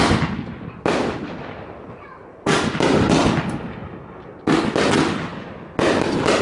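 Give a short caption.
Aerial fireworks bursting overhead: a rapid, irregular series of sharp bangs, each trailing off with a fading echo.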